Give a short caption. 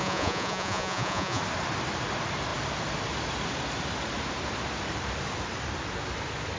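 Road traffic noise.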